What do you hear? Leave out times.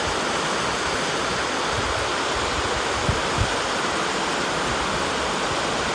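Steady rushing of a small waterfall on a stream.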